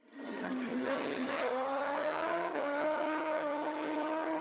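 Road-racing superbike engine at high revs. Its pitch wavers about one and a half seconds in, then climbs slowly as it keeps accelerating.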